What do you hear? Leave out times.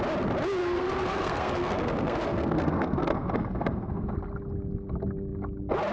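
WLtoys WL913 RC speedboat's brushless electric motor whining as it runs over choppy water, its pitch wavering with the throttle over the rush and splash of water against the hull.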